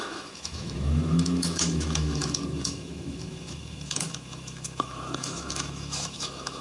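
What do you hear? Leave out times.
Small plastic clicks and taps from handling a Nikon D3100's pop-up flash housing as it is clipped back on and pressed down to test its return spring.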